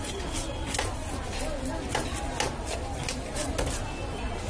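About five sharp, irregularly spaced knocks on a wooden chopping block, the loudest about a second in, as a large bighead carp is handled and cut.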